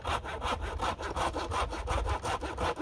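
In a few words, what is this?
hand saw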